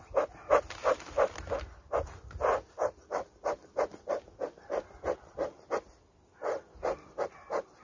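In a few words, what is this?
bee smoker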